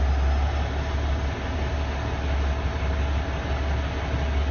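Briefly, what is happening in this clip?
2013 Cummins ISX CM2350 diesel in a Kenworth heavy truck starting from the cab: a few faint clicks.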